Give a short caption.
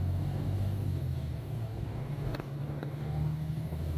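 Heavy truck's diesel engine running under way, heard from inside the cab of a Freightliner day cab, its note rising and falling a few times, with a few sharp clicks.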